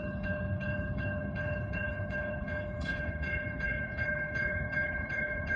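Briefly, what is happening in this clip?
Level crossing warning bell ringing on a steady regular beat as a freight train approaches.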